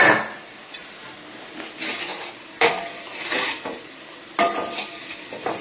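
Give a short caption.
A wooden spatula stirring thin gravy in a metal pot, scraping along the pot and knocking against its side now and then.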